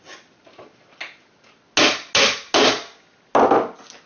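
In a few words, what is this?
hammer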